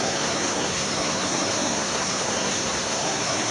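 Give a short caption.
Shallow rocky river rushing steadily over and between boulders in a rapid.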